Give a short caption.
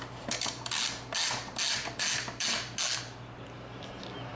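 Screwdriver backing out the small screws of a NAS enclosure's bottom panel.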